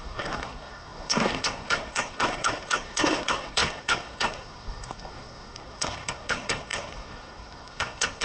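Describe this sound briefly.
Hammer blows driving a yard sign's stake into lawn ground.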